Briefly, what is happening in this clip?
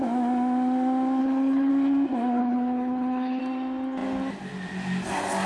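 Rally car engines driven hard on a tarmac stage. One car accelerates up through the gears.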